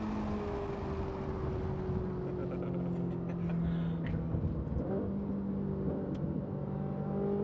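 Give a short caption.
Ferrari 458 Italia's naturally aspirated V8 through an iPE exhaust, heard from inside the cabin while accelerating: the revs climb and the pitch drops suddenly at several quick upshifts.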